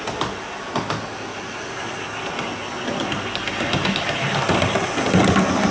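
Model railmotor (IDR Models Victorian Railways DERM) running on the track: a steady motor hum with light clicking from the wheels, growing louder over the second half as it approaches.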